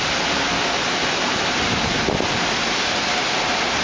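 Heavy summer-storm rain pouring down in the wind, a loud, steady, even rushing noise.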